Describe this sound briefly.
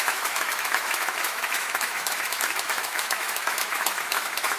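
Audience applauding, a dense and steady clapping that holds at an even level throughout.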